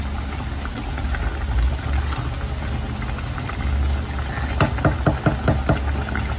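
Pot of chicken vermicelli soup boiling on the stove, stirred with a plastic rice paddle. About four and a half seconds in, a quick run of about seven knocks as the paddle taps against the pot.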